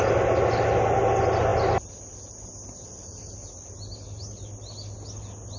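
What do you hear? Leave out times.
Mugunghwa-ho passenger train running along an elevated concrete viaduct, a steady low rumble that slowly fades as it moves away.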